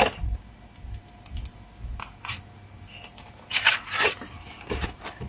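Sheets of watercolour paper handled by hand on a clipboard: faint rustles, light scrapes and taps, with the busiest handling about three and a half to four and a half seconds in.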